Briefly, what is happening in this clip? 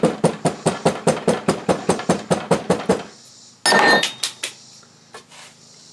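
Hand rammer tamping foundry sand into a wooden mold flask.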